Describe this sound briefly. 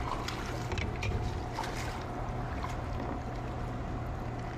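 Steady rushing of river water below a spillway around a fishing kayak, with scattered light clicks and knocks.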